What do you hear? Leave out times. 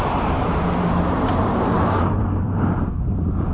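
Steady rush of wind and road noise during a road-bicycle ride, with the low hum of motor traffic under it.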